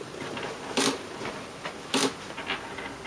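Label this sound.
camera shutter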